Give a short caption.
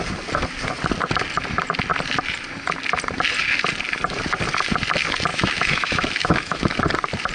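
Scott Aspect 35 mountain bike riding over a dirt singletrack: a steady stream of tyre noise and rapid small rattles and knocks from the bike over the rough ground.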